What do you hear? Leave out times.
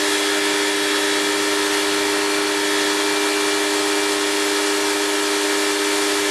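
Compact electric pressure washer running steadily: its motor and pump give a loud, even, two-note hum, with the hiss of the water jet over it.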